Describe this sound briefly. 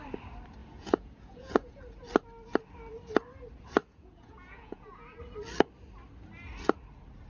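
Steel cleaver chopping a galangal root on a thick wooden chopping block.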